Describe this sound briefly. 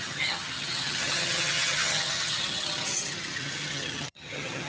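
A vehicle engine idling steadily under people's voices, with scattered knocks and clatter of wooden stall frames being handled.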